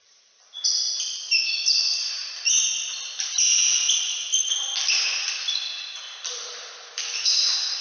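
Table-tennis rally: the ball being struck by the bats and bouncing on the table, a sharp hit every half second to second, each one ringing on and fading in a large hall. It starts about a second in.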